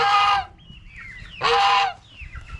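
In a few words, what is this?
goose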